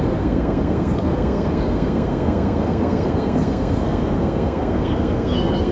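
Outdoor ambience: a steady low rumble of wind on the microphone, with short high bird chirps and whistles scattered throughout and a few louder ones near the end.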